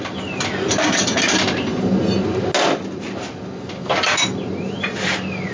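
Metal clanks and knocks as a Midland Ross vacuum brake booster's steel shell is freed from a screw-press test stand and lifted off: three sharp clanks, the loudest about three seconds in. A couple of faint squeaks come near the start and near the end.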